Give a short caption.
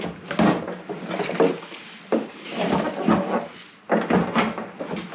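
A Predator 305cc engine being shifted by hand on a snowblower's mounting deck: irregular scrapes, knocks and clunks as its base slides and settles while it is lined up with the mounting holes.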